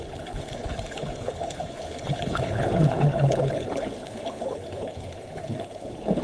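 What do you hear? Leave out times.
Scuba diver's regulator exhaust.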